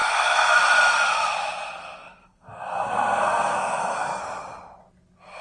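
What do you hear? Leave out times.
Loud, heavy breathing close up.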